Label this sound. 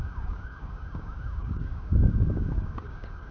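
siren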